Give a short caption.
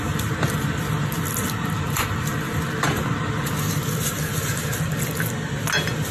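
Gloved hands rubbing oil and spices into raw pork chops on a plate, wet squishing with a few sharp clicks, over a steady low hum.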